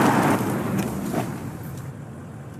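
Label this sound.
car engine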